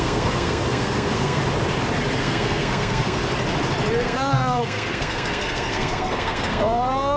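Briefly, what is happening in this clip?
Big Thunder Mountain Railroad mine-train roller coaster running on its track, heard from a rider's car: a loud, steady noise of the train in motion.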